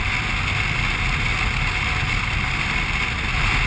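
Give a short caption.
BMW R1200RT flat-twin motorcycle cruising at steady speed, its engine and the wind rush blending into one loud, unchanging noise.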